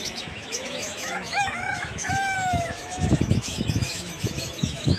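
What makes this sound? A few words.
rooster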